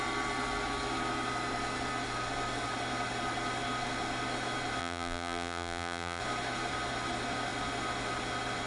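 Metal lathe running steadily, belt-driving a Model T Ford crankshaft around inside its block to fit the connecting rods and main bearings. A constant hum with a steady tone throughout.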